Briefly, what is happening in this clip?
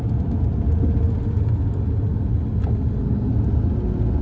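Interior ride noise of a 2015 MCI D4505 coach under way: its Cummins ISX12 diesel running, with a steady low rumble and road noise. A tone rises in pitch a few times as the coach gathers speed.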